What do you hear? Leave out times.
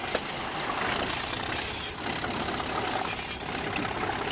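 Class 37 diesel locomotives, English Electric V12 engines, running under power with wind rushing over the microphone at an open cab window, and wheels clicking over rail joints.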